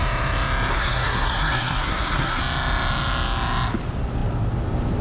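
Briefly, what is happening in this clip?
Off-road vehicle engine running with a steady low rumble.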